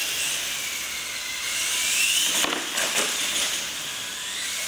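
Radio-controlled monster trucks' electric motors and gears whining as they race, the whine falling and then rising in pitch with their speed. A couple of sharp knocks come about two and a half to three seconds in.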